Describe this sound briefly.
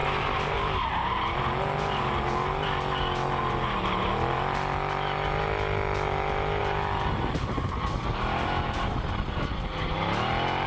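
Drift car engine revving hard, its pitch rising and dropping again and again, with tyres screeching as the car slides sideways.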